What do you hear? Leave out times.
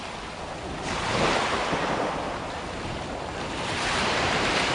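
Small waves breaking and washing up a sandy beach.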